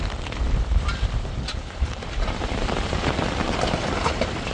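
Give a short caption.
Heavy rain falling, a dense steady patter with many irregular sharp crackles, over a low rumble of strong wind.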